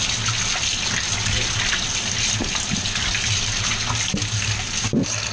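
Kitchen sink faucet running steadily while hands are rubbed under the stream to wash off raw bacon grease. Two short sharp knocks come a little over four and five seconds in.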